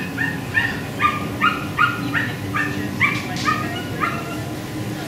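A Staffordshire bull terrier giving a rapid string of high-pitched yelping barks, about three a second, that stops about four seconds in.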